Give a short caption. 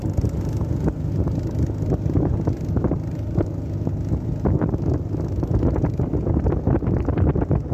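Small boat engine running steadily as the wooden boat moves across the lake.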